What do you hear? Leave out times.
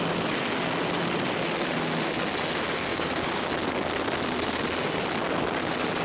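Multiplex Gemini RC plane's twin electric motors and propellers running, with heavy wind rush over the on-board phone microphone. The motor tone steps and drifts up and down in pitch as the plane tumbles out of control, unbalanced by the phone strapped to it.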